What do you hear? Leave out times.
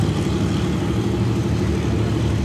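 Passenger train pulling out of the station behind a GE GEK-class diesel-electric locomotive.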